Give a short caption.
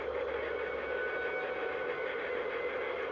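G-scale garden railway trains running on outdoor track.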